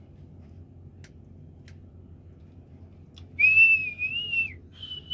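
A man whistling: one wavering note lasting about a second, starting about three and a half seconds in, then a shorter steady, slightly higher note near the end, over a low steady hum.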